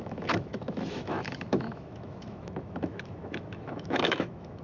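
A hooked sheepshead splashing and thrashing at the surface beside a kayak as its line is pulled in by hand, heard as several short splashes and knocks, the longest a little after four seconds in.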